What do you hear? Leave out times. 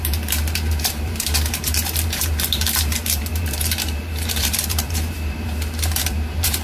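Light, irregular clicks and taps over a steady low hum, as Maggi masala is sprinkled onto instant noodles in water in an aluminium kadhai and stirred in.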